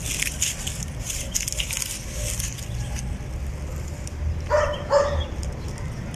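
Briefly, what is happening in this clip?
Shar Pei puppy rolling and scuffling on grass and dry leaves, making scattered crackling rustles.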